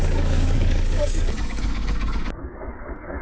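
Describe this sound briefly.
A loud, close engine running.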